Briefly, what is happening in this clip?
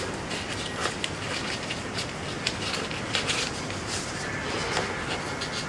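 A sheet of printer paper being folded and creased by hand on a tabletop: soft rustling with scattered sharp paper crackles.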